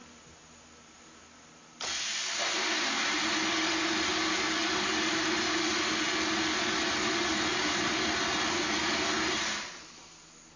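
VH800P wet blasting machine's blast nozzle firing: compressed air rushes through the 10 mm nozzle in a loud, steady hiss with a low hum under it. It starts abruptly about two seconds in and dies away about nine and a half seconds in. The blasting draws about 20 CFM at 50 to 60 psi working pressure.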